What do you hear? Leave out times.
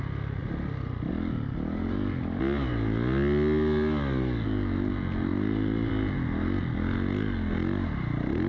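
Timbersled snowbike's engine revving up and down, close up.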